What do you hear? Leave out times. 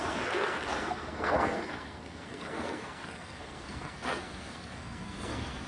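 Water splashing and sloshing around a swimmer in a spring pool.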